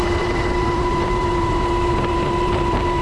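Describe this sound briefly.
A UH-60 Black Hawk helicopter's twin turboshaft engines and rotors in steady flight, heard from inside the cabin by the open side door. There is a deep, constant rumble and a rush of wind, with an unchanging high whine over them.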